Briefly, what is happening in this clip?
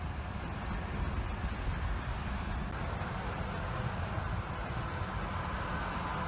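Steady highway traffic noise from semi trucks rolling alongside, heard from inside a moving car: a low drone of tyres and engines.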